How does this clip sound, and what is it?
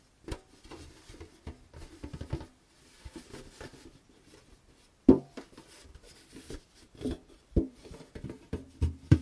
Weird sounds of a big metal tin being handled and pressed. Recorded indoors on a Zoom H1n.